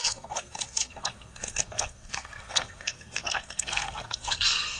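Mukbang eating sounds: someone chewing crunchy food close to the microphone, with many crisp, irregular crunches and mouth clicks, and a denser crackle of crunching about four and a half seconds in.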